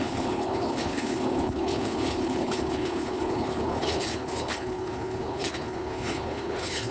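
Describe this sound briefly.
Backpack brush cutter engine running steadily at cutting speed, its pitch wavering slightly as the throttle shifts, with frequent sharp ticks and clicks as the cutting head goes through grass and weeds.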